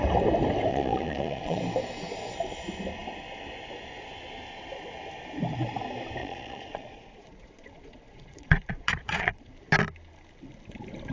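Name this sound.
scuba bubbles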